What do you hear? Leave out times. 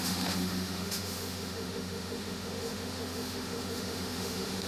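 2004 Chevrolet Avalanche's V8 engine idling with a steady low hum, heard from inside the cab, with occasional clicks and knocks.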